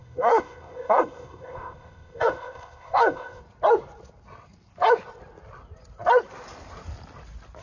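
Dog barking, seven single barks at uneven gaps of roughly half a second to a second.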